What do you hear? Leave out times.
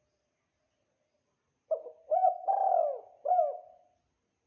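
Spotted dove cooing.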